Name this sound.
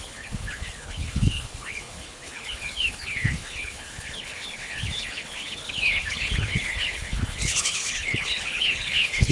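birds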